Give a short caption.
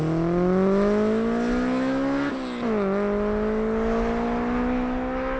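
Modified cars' engines accelerating hard away one after another, the pitch climbing and dropping with each gear change.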